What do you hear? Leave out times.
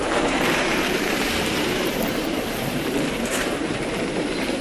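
Granite curling stone and the thrower's slider gliding over pebbled ice during a delivery.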